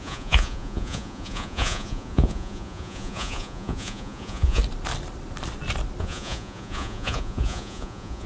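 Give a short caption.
Hands kneading a sticky bread dough of flour and water in a glass bowl.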